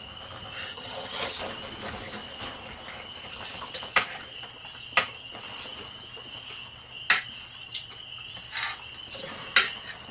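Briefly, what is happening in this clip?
Knives and forks clicking and scraping on plates as steak is cut and eaten, over a steady high tone.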